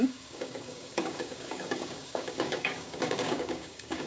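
Wooden spatula stirring and scraping a thick onion-tomato masala around a kadai, in irregular scrapes and taps, over a light sizzle of the masala frying.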